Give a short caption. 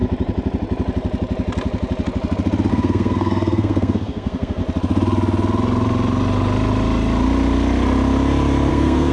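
Suzuki DR-Z400S's single-cylinder four-stroke engine, first ticking over with rapid even pulses.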